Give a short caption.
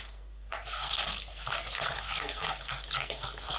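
Balloon whisk with coated wires beating butter and sugar in a glass bowl.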